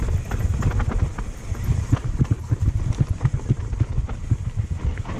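Downhill mountain bike riding a rough dirt forest trail: a steady low rumble of tyres on the ground, with irregular knocks and rattles as the bike jolts over bumps and roots.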